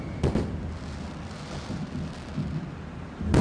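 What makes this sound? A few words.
fireworks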